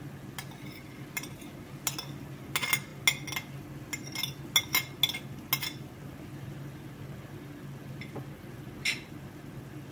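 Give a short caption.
Metal spoon tapping and scraping against a china plate as barberries are spooned into a frying pan: about a dozen sharp clinks in quick succession.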